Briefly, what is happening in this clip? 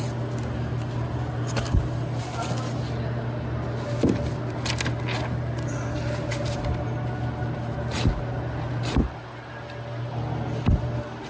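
Cardboard LP record jackets knocking against each other as they are flipped through one by one in a record bin.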